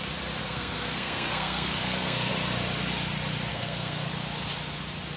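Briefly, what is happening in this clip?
A motor vehicle's engine passing by.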